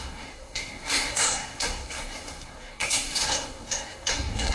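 Plastic clicks and small knocks from handling a Canon EOS M50 camera body while fumbling to fit its battery into the battery compartment. The clicks come irregularly, a few per second, with the loudest near the end.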